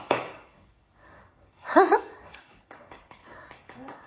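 Two hand claps at the very start, then about two seconds in a toddler's short high-pitched vocal sound with a wavering pitch, followed by a few faint taps.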